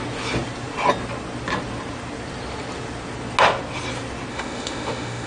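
A kitchen knife cutting raw chicken breast, the blade knocking down onto a cutting board about six times, with the loudest knock about three and a half seconds in.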